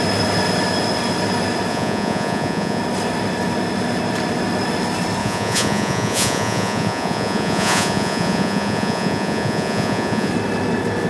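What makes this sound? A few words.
freight train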